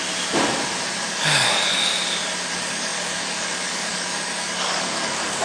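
Car engine idling steadily, with a brief high squeal about one and a half seconds in.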